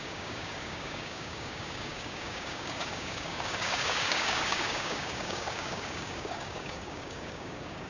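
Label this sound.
water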